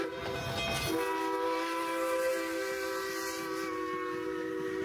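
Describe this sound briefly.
Steam whistle of K-28 narrow-gauge locomotive 473 sounding a chord in several blasts: a long one, a short one.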